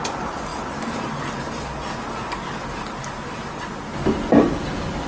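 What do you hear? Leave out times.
Wire whisk stirring a thick, boiling milk pudding in a stainless steel pot, a steady scraping and swishing with small ticks of the wires against the pot.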